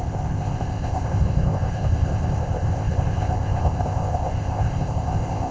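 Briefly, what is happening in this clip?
Submersible pond pump running underwater as a bottom vacuum, sucking sludge off the pond floor: a steady low motor hum under rushing water noise.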